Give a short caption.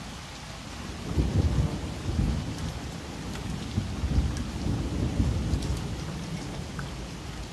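Steady rain falling.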